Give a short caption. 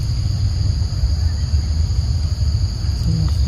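Steady, unbroken high-pitched drone of forest insects, over a low rumble.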